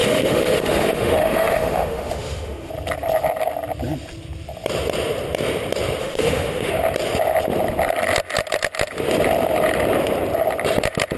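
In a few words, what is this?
rolling wheels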